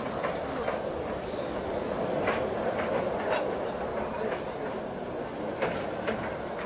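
Steam locomotives at work: a steady hiss of steam as a small narrow-gauge steam locomotive rolls past, with scattered sharp clicks and knocks.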